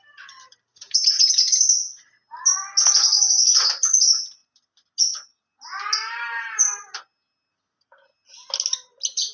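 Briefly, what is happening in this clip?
Lovebirds chirping and screeching in short, sharp, high-pitched bursts.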